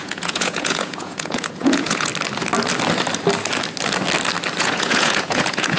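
Thin clear plastic toy bag crinkling and crackling irregularly as fingers twist and pull it open.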